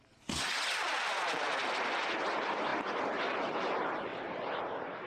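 High-power rocket motor igniting with a sudden loud rush of noise about half a second in, then burning steadily at full loudness and gradually fading toward the end as the rocket climbs away.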